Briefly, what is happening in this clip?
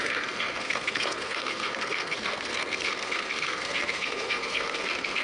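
Skateboard wheels rolling steadily over an asphalt bike path, with scattered sharp clicks.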